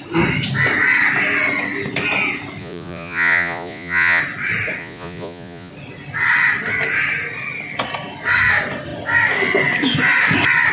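Crows cawing repeatedly, a dozen or so harsh calls at irregular intervals. A few sharp clicks come from a plastic multi-pin wiring coupler being pushed and clipped into a car's fuse box.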